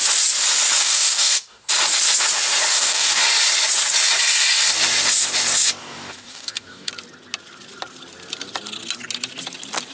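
Compressed air blasting from an air blow gun, blowing dirt off a small engine's carburettor and float bowl: a loud hiss of about two seconds, a brief break, then a second, longer blast of about four seconds that stops abruptly. After that, only light clicks and taps.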